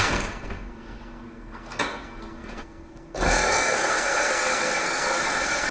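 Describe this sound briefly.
A sequence of getting-ready sounds.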